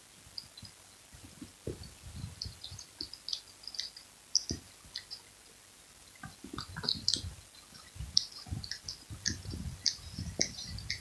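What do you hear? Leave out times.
A domestic cat licking its own fur close to the microphone.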